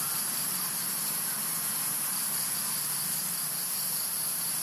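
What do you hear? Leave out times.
Steady high-pitched insect drone over a faint hiss, with a low steady hum underneath.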